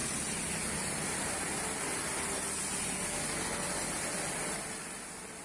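Swollen, fast-flowing river floodwater rushing turbulently through its channel: a loud, steady rush that becomes noticeably quieter about four and a half seconds in.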